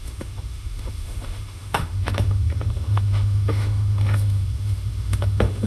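Soft rustling and scattered light taps and clicks as a hand strokes a cat's fur and the cat rolls and paws on carpet, over a low steady hum. The hum gets louder about two seconds in.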